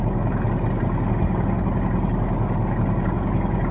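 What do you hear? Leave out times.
Motorboat engine running at a steady, even speed, a constant hum that doesn't change.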